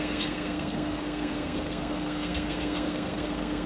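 Fingers handling a small plastic model car body: a few faint light plastic clicks about halfway through, over a steady low hum.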